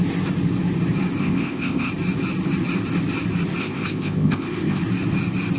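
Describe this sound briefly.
An engine running steadily at constant speed.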